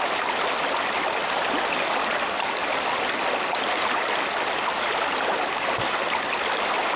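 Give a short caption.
River water flowing and rushing steadily, a constant even hiss with no change throughout.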